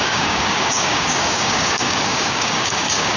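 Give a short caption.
Capuchin monkey moving about in a tree: scattered sharp clicks and light rustles of twigs and leaves over a steady outdoor hiss.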